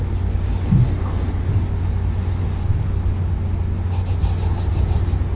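Solvent-dampened cotton swab rubbing across the varnished surface of an oil painting in faint, quick strokes that become more regular about three and a half seconds in, with one soft bump about two and a half seconds in. The swab is dissolving an old discoloured dammar varnish.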